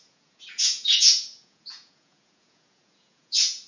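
A person's breathy, voiceless laughter: a few short hissing breaths bunched about a second in, with one more near the end.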